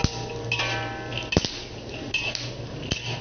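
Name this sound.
spatula stirring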